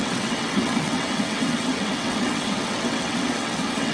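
Bath tap running into a filling bathtub: a steady rush of water.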